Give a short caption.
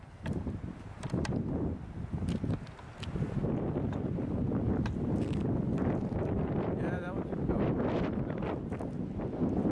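Wind buffeting the microphone in gusts, a rumbling noise that rises and falls.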